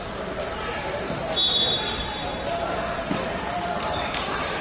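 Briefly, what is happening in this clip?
Din of a busy wrestling hall: distant shouting voices with a few short high-pitched squeals, from shoes on mats or referees' whistles.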